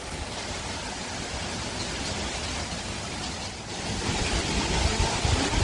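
Steady rushing hiss of a summer thunderstorm's rain and wind, swelling a little about three and a half seconds in.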